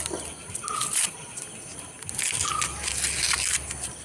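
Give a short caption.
Paper wrapping of a roll-cap pack crinkling and tearing as it is peeled open by hand, in short irregular crackles.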